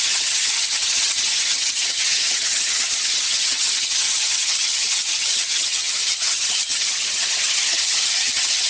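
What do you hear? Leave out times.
Breaded pork cutlet frying in hot oil in a skillet: a steady, even sizzle throughout.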